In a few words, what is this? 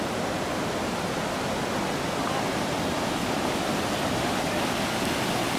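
stream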